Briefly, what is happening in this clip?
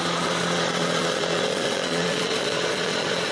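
A faint, steady engine hum, as of a motor running at an even speed.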